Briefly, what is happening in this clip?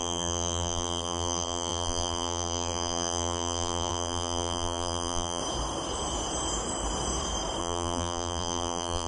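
A steady insect chorus in tropical forest: several constant high-pitched tones held without a break, over a low rumble.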